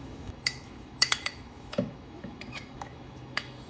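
A metal spoon scraping and clicking faintly against a bowl as thick condensed milk is scraped out into a plastic jug: a handful of light, irregular clicks.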